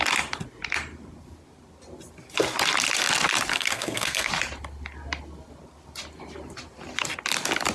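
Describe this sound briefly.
Plastic snack bag of QQ grape gummies crinkling and tearing as it is handled and torn open by hand, in several bouts of rustling with short pauses between them.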